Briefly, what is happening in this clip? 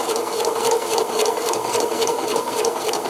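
Pfaff sewing machine stitching through paper and card, running with a rapid, even stitch rhythm.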